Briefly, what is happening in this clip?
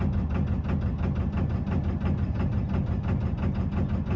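Narrowboat's inboard diesel engine running steadily at low cruising revs, a constant low, even pulse throughout.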